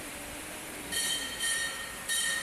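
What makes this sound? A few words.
temple bell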